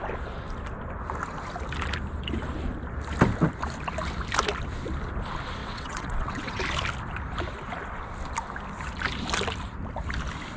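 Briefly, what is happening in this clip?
Paddle strokes in calm water from a small canoe: the paddle dips and splashes, with irregular sharp knocks, likely the paddle against the hull.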